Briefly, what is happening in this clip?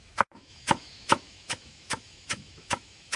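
Knife chopping on a cutting board.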